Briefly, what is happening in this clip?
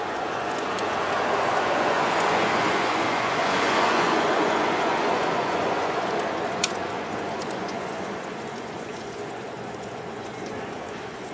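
Food sizzling and frying in a pan on a wood stove, a steady hiss with a couple of small clinks.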